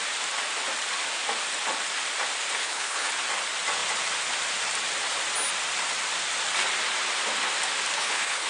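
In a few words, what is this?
rain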